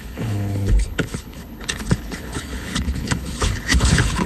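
Cardboard drone packaging being handled: light clicks, knocks and scrapes as the box lid and inner trays are lifted and moved, with a brief low hum about half a second in.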